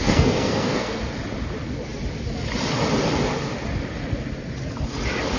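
Black Sea waves washing onto the shore, swelling and falling back about every two to three seconds, with wind buffeting the microphone.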